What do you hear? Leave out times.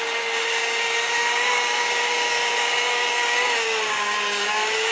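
Benchtop thickness planer running as a wooden post is fed through it, a steady motor whine with cutterhead noise.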